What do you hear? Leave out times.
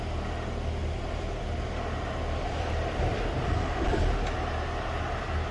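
Charleroi metro tram running on its rails, heard from inside the front of the car.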